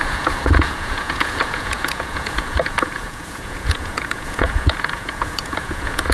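Raindrops tapping irregularly on the camera during a bicycle ride in the rain, over a steady faint hiss, with a few low thumps from bumps in the road about half a second in and again near the end.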